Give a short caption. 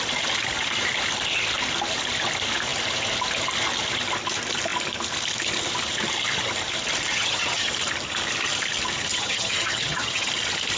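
Water running steadily from an open PVC pipe and splashing as cloth diapers are hand-washed and wrung under it.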